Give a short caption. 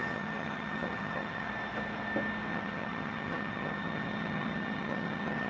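Steady city-street traffic ambience: an even background of vehicle noise, with a constant high tone and a low hum running through it and a few faint knocks.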